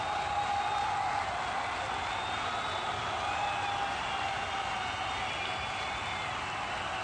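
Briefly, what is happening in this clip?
Football stadium crowd ambience from a match broadcast: a steady din of the crowd.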